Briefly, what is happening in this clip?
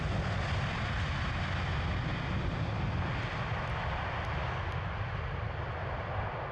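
Arriving jet airliner passing close by on approach to land.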